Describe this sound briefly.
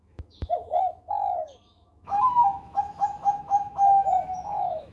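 Zebra dove (perkutut Bangkok) singing.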